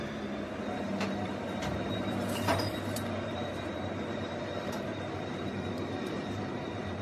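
Steady machine hum from running workshop equipment, with a few light metal clinks about one and a half to two and a half seconds in as steel parts are handled.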